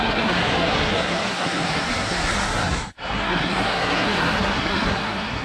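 Wind buffeting the microphone over the steady wash of low surf on a rocky sandy shore. The sound drops out for an instant a little past the middle, then returns unchanged.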